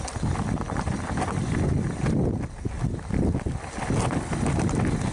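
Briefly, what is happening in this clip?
Mountain bike rolling downhill over loose gravel and stones: tyres crunching and the bike rattling in irregular knocks, under heavy wind rumble on the camera microphone.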